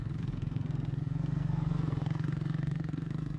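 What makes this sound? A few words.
vehicle engine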